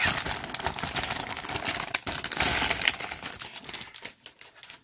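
A clear plastic bag crinkling and rustling as a large plastic model-kit runner is slid out of it, with many small clicks of plastic. It dies away about four seconds in.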